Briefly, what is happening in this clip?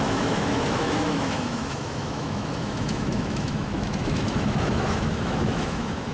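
Road traffic.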